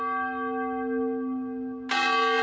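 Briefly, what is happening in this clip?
A single church bell tolling slowly.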